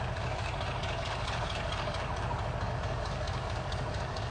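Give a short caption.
British Rail Class 50 diesel locomotive's English Electric 16-cylinder engine running steadily, slowly growing louder as the locomotive draws closer.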